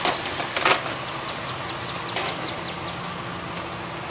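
Steady rain falling, with a few louder drops striking close by, and a steady low hum underneath.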